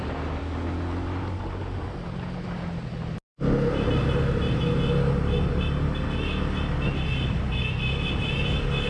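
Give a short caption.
Benelli TNT 25 single-cylinder motorcycle engine running under way, its pitch rising again and again as it accelerates through the gears.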